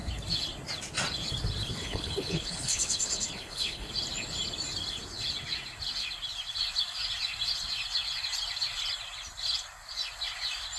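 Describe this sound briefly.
Many small birds chirping continuously in the background, faint. Now and then a soft knock, like a spoon against a glass mixing bowl as batter is stirred.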